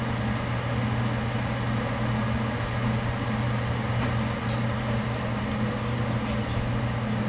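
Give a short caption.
Microwave oven running with a steady electrical hum while heating soft-plastic lure material before injecting it into the mold.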